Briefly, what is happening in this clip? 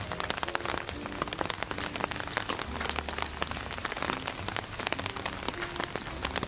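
Rain pattering steadily on a surface: a dense, even crackle of small drops.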